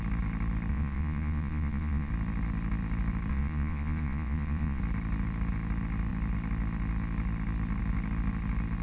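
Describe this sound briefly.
Off-road vehicle engine running steadily at an unchanging pitch, a heavy low rumble with no revving.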